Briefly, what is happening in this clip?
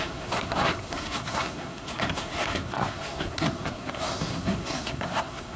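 Hands working black textile adhesive tape over the picture wire on a wooden canvas stretcher frame: irregular crackles, rustles and light taps.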